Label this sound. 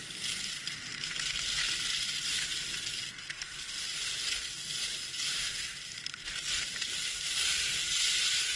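skis on snow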